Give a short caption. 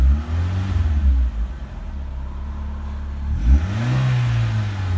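Renault Scenic 1.6 K7M petrol four-cylinder engine starting.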